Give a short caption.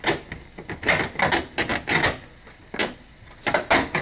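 A hand tapping and pressing on a car's plastic tail-light lenses and the rear body panel.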